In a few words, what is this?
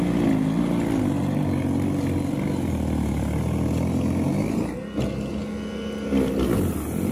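snowblower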